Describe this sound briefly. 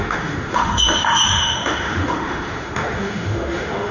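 Table tennis rally: a plastic ball hit back and forth between bats, one faced with long-pimpled rubber, and bouncing on the table.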